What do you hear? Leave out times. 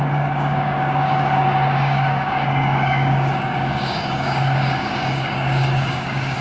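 Train approaching in the distance: a steady low drone that shifts in pitch a few times, with a fainter steady whine above it.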